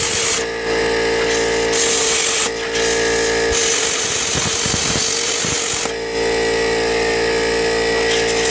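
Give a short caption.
Handheld plasma cutter cutting steel plate: a steady, high-pitched buzzing hum with a hiss of air and arc that swells and eases in spells as the torch works along the cut, with a few brief breaks.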